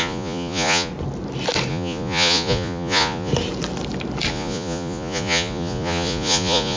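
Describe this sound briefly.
Gloved hand kneading a stiff flour dough in a bowl.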